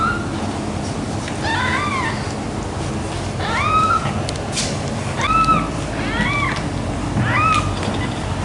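Newborn kitten mewing: about six short, high cries, each rising and then falling in pitch, roughly one a second.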